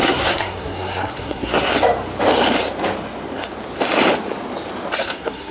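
A person slurping udon noodles from a bowl of broth in a string of short slurps, about five or six of them.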